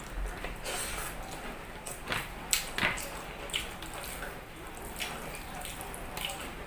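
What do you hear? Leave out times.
Mouth sounds of eating rice and eggplant omelette by hand: wet chewing and lip smacking, with many short sharp clicks at irregular intervals and a few louder smacks.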